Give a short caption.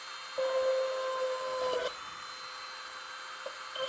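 A few handling knocks.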